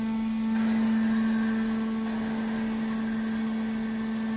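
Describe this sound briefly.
Hemp baler running.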